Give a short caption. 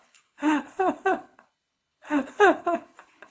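A dog vocalizing in four short bursts of three or four rising cries each, the last burst weaker.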